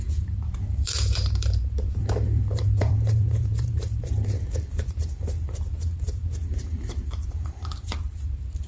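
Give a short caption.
Screwdriver driving the small screws of a carburetor float bowl back in.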